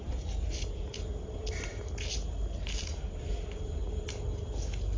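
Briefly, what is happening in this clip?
A cat clawing and biting at a stick toy.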